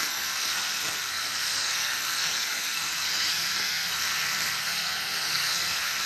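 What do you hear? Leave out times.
Gas cutting torch hissing steadily as it cuts through the steel of a perforated exhaust baffle tube, throwing sparks.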